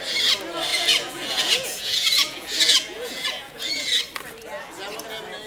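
Downy peregrine falcon chick giving repeated harsh, rasping screams while held in the hand for banding, the distress calls of a handled nestling. The calls come about one or two a second and thin out near the end.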